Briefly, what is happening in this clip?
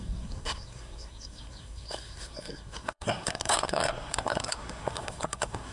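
A person crawling on an asphalt road.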